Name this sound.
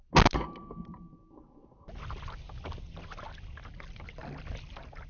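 shotgun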